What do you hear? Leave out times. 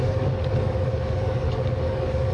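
060-EA electric locomotive running under power, heard in the cab: a steady humming tone over a low rumble.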